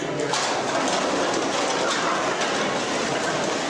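Costumes made of plastic bags, cans and bottles rustling and clattering as the wearers dance. A dense rustle swells about half a second in, with scattered clicks and knocks of the hanging containers.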